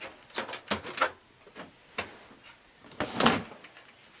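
Desktop computer case's windowed side panel being unlatched and taken off: a string of clicks and knocks, then a louder sliding, clattering noise about three seconds in as the panel comes away.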